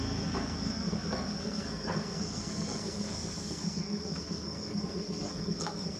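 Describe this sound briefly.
Steady rumble of a turning potter's wheel under a continuous high-pitched drone of crickets, with a few faint ticks here and there.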